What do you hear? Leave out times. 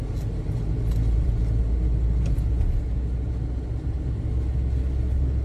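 Car's engine and road rumble heard from inside the cabin while driving.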